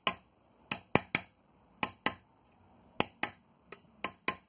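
Hammer striking a domed steel punch on annealed brass sheet over an anvil's pritchel hole: sharp metallic taps in quick groups of two or three, about fourteen in all. Each group drives the sheet a little further into a shallow dome for a boss-capped rivet.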